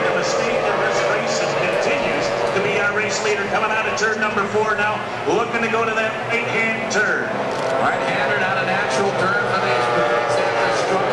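High-revving racing outboard engines of several Formula 1 tunnel-hull powerboats, their pitch rising and falling as the boats race through the turns, with one engine's pitch sweeping up about five seconds in.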